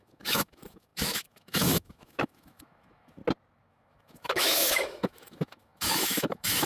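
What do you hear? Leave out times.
Cordless drill driving screws into wooden boards in a string of short bursts, with knocks and scrapes of wood being handled between them.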